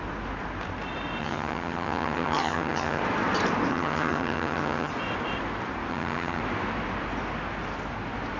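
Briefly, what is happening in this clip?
Street traffic noise.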